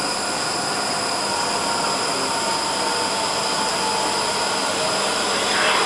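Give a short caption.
Steady hum of a Stockholm metro train standing at an underground platform with its doors open.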